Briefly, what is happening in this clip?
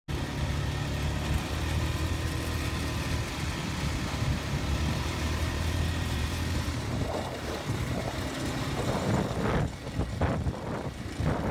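Small youth ATV (quad) engine running steadily as the quad is ridden.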